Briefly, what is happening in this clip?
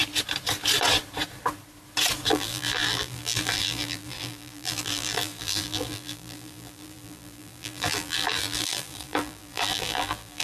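Square of origami paper being folded and creased by hand: irregular clusters of crackles and rustles, with a faint steady hum underneath.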